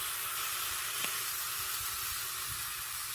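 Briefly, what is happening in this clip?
Teriyaki-marinated tri-tip sizzling on a charcoal grill grate over hot briquettes: a steady hiss that slowly fades.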